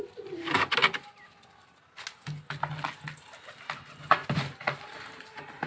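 Domestic pigeons cooing in low, repeated calls, with scattered sharp taps and clicks on the concrete as the flock pecks about.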